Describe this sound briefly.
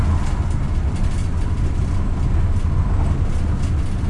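AVG Stadtbahn tram-train running at speed on open track, heard from the driver's cab: a steady low rumble of wheels on rail, with a faint whine that rises and falls now and then.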